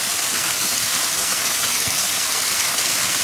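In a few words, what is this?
waterfall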